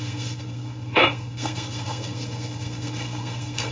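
Fingertips rubbing the paper backing off a wooden sign block in a Mod Podge photo transfer: a faint, scratchy rubbing, with one brief louder sound about a second in.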